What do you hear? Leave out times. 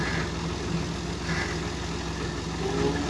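Massey Ferguson 360 tractor's diesel engine idling steadily, with cattle mooing several times over it.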